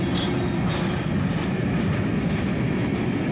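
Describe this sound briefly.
Ferromex freight train's gondola cars rolling past, a steady rumble of steel wheels on the rails.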